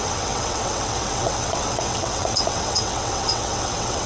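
A glass stirring rod clinking lightly against the inside of a glass beaker as acid is stirred, with several small scattered ticks from about one and a half seconds in, over a steady background hum.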